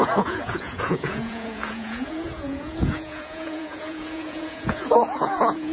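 Steady electric motor whine that drops in pitch about one and a half seconds in, then climbs back a second later. A thump about three seconds in, and short louder bursts near the start and about five seconds in.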